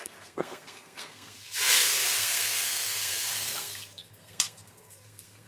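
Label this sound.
sizzling oil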